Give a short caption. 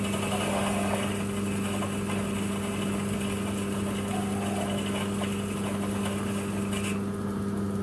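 Small belt-driven metal lathe running steadily, its electric motor humming.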